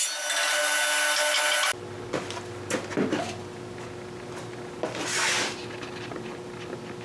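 Portable table saw running, its blade spinning with a steady whine and hiss, cutting off abruptly about two seconds in. After that comes a faint steady hum with a few light knocks and a brief hiss.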